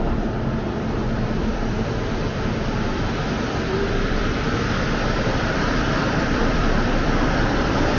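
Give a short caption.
Bombardier NC-82 rubber-tyred metro train pulling out of the station and running past.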